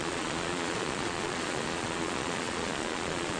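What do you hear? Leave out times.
Mountain torrent rushing steadily over boulders.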